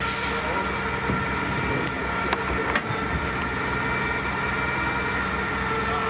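A large engine idling at a steady pitch, a constant low hum that begins abruptly just after the start, with a couple of faint clicks about two and a half and three seconds in.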